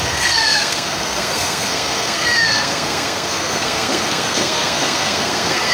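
An animal's short, falling call with a meow-like shape, repeated three times about two or three seconds apart over a steady background hiss, with a couple of faint clicks about four seconds in.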